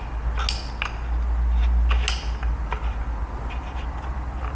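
A few faint, sharp metal clicks and taps as the gas tube of a DSS PZD556 light machine gun is turned and worked loose from the receiver, over a low hum.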